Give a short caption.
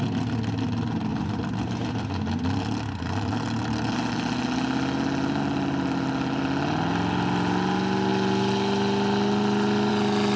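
Two-wheel-drive Chevy Silverado mud truck's engine revving under load as its big tyres spin in the mud.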